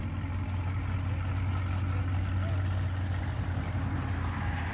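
Cadillac CTS sedan's engine running at low revs as the car rolls slowly past, a steady deep exhaust drone.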